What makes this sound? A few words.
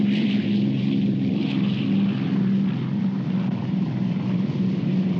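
propeller aircraft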